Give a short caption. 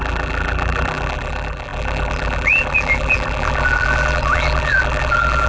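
Tractor engine running steadily.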